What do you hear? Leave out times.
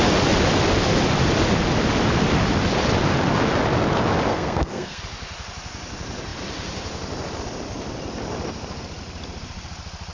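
Wind buffeting the microphone of a bicycle-mounted camera while riding.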